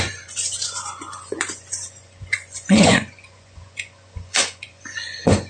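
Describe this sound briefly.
Paper mail packaging and tape being torn and crinkled by hand in irregular stretches, with a number of sharp clicks and knocks in between.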